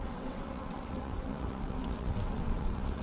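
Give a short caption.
Wind rushing over the microphone of a moving bicycle, with the bike's tyres rolling on the asphalt and a few faint ticks.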